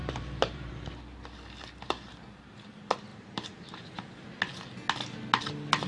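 Metal spoon knocking and scraping against a bowl while stirring minced fish paste: irregular sharp clicks, sparse at first and coming faster near the end.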